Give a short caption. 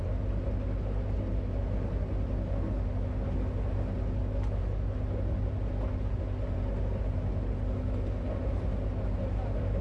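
Venetian vaporetto water bus's engine running steadily: a constant deep drone with a held humming tone, no change in speed.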